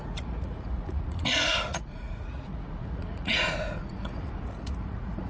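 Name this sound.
cough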